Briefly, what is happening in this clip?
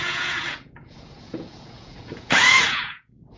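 Cordless impact driver with a Phillips bit backing out the plastic air box cover screws. A few clicks come first.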